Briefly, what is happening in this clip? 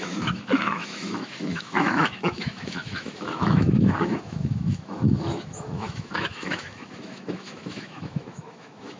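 Two dogs play-fighting, a puppy and a larger German Shepherd mix, growling in irregular bursts during the wrestling.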